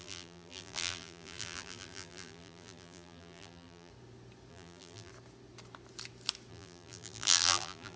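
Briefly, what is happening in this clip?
Waxed-paper wrapper of a 1990 Donruss baseball card wax pack being torn open and crinkled.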